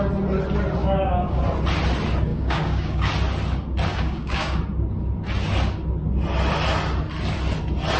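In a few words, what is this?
concrete screed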